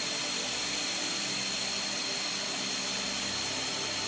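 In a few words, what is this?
aircraft engine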